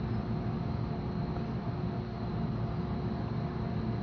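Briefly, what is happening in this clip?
Steady low mechanical hum and rumble with a few faint steady tones on top, unchanging throughout.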